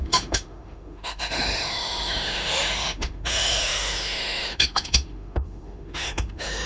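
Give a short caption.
Cordless drill driving a tap into thin aluminium tubing to cut threads, run in three short spells with the motor speed rising and falling under the trigger.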